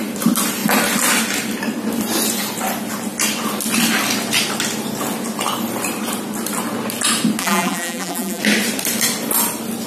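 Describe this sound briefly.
Pringles potato crisps crunched and chewed by two people eating face-down from paper plates without hands: irregular crackles and clicks throughout.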